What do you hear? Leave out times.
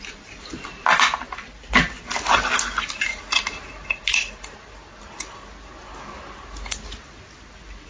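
Gloved hands handling a small model MiG-23 jet and its plastic display stand.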